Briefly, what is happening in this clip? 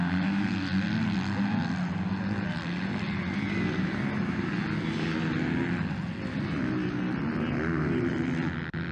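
Racing dirt bike engines, revving hard with their pitch rising and falling as the riders accelerate and shift through the gears.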